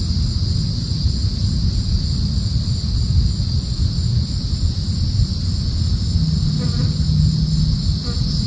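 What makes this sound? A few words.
cicada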